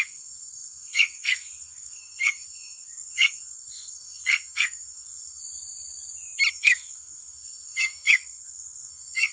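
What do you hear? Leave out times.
Young yellow-vented bulbul (trucukan) calling.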